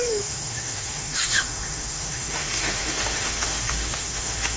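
A long-tailed macaque gives one short coo that rises and falls in pitch. A brief rustle follows about one and a half seconds in, then scattered faint clicks.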